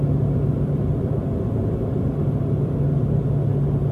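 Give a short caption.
Steady cabin drone of a small turboprop plane in cruise.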